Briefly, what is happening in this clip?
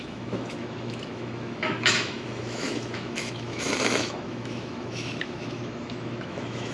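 Sipping and slurping from a bowl held to the mouth.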